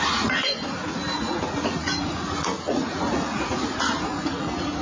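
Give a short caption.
Kitchen clatter of metal utensils: several sharp clinks and knocks at irregular intervals, over a steady low hum.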